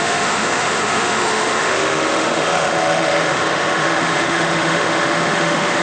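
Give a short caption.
Tohatsu tiller outboard motor running under way, pushing an inflatable boat.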